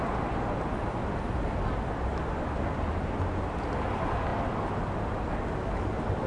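Steady city street noise, mostly passing traffic.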